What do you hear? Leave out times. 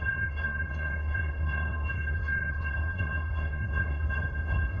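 Railroad crossing bell ringing steadily with a quick, regular beat while the crossing signals are active, warning of an approaching train.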